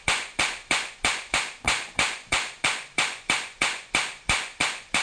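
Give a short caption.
High-voltage capacitor-discharge sparks snapping across a modified spark plug and its trigger spark gap, fired by a reed-switch and TIP42 coil circuit, with the plug wet from sprayed water.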